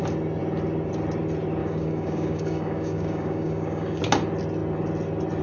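Silicone spatula stirring cooked rice and lentils in a non-stick pot, a soft squishing and scraping as the stuffing is turned over to cool. Under it runs a steady hum, with a single click about four seconds in.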